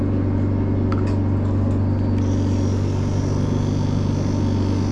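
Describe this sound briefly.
Wahl KM-series electric dog clipper running with a steady buzzing hum while clipping a small dog's coat.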